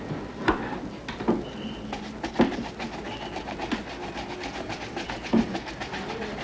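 Shoes being shined by hand: quick, rhythmic rubbing strokes that speed up from about two seconds in, with a few louder knocks along the way.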